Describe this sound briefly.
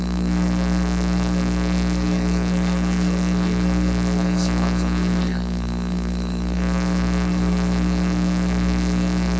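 Steady electrical mains hum in the wired microphone's audio line: a constant buzz of many even overtones, with the level dipping briefly a few times.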